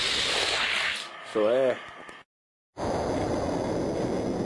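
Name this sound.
toy cars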